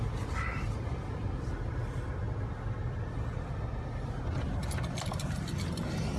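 Steady low road and engine rumble of a car driving, heard from inside the cabin. A few sharp clicks and clinks come about four and a half seconds in.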